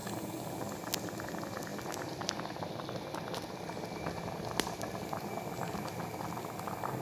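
Thick dal curry boiling in an open steel pressure cooker pot: a steady dense bubbling and popping, with a few sharper pops.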